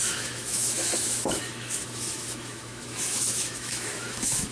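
Books being handled and slid over a cloth-covered surface: soft rustling, with one sharp knock about one and a half seconds in as a book is set down.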